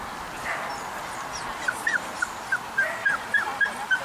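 Small Russell terrier giving a run of about ten short, high yips and whimpers, a few per second, starting about one and a half seconds in.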